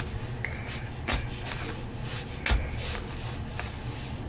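Glossy Panini Select football cards being slid one by one through a stack held in the hands, with soft card-on-card rustles and two sharper clicks about a second and a half apart.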